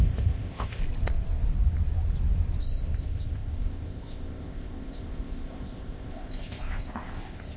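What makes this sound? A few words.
fishing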